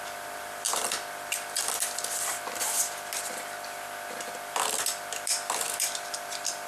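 Craft knife blade scraping and clicking against a strip of corrugated plastic (Corex) as it is cut and trimmed: a run of irregular short scratches and ticks starting about half a second in, over a faint steady hum.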